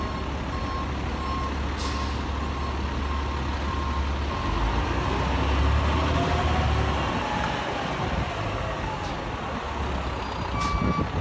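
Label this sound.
fire engine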